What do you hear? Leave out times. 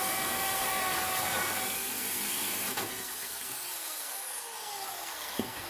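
Corded hammer drill boring into a block of wood, its motor running at a steady pitch under load.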